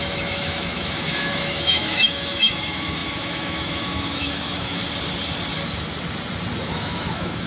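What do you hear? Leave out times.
Industrial machine running with a steady hiss and hum.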